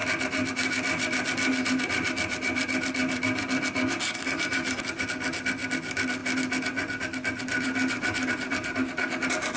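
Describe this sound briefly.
A steel file scraping back and forth over the face of a rusty steel plane iron clamped in a vice, taking the rust off. The blade rings with a steady tone under the continuous scraping, which pauses briefly a couple of times.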